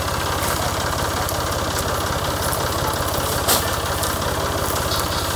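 Small tractor engine idling steadily with an even pulsing beat. A single sharp thud sounds partway through.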